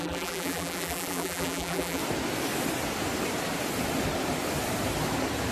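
Steady rushing roar of the Tumpak Sewu waterfall heard from the path above it, an even wash of noise with no breaks.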